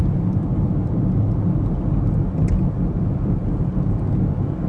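Inside a moving car: a loud, steady low rumble of road and engine noise in the cabin.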